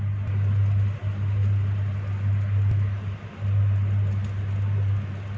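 Plastic cling film rustling as it is peeled away from a set pudding, over a steady low hum.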